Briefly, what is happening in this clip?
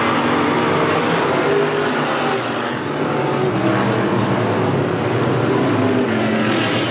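A pack of vintage modified dirt-track race cars running around the track, several engines sounding together at once, their pitches shifting as the cars go by.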